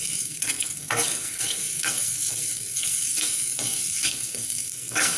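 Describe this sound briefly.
A metal spatula stirring and scraping grated coconut and sugar in a hot non-stick pan, with irregular scrapes and taps against the pan.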